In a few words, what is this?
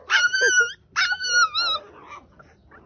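dog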